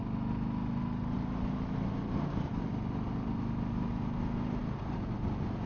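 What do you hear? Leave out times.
Harley-Davidson Street Bob's Milwaukee-Eight 107 V-twin running through a Miller aftermarket exhaust under acceleration.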